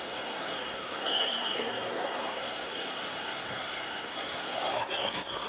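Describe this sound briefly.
European robin singing.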